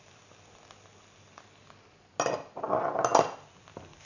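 Food sizzling faintly in a hot wok, then about two and a half seconds in, a loud burst of clinking and scraping lasting about a second as ingredients go into the wok and are stirred.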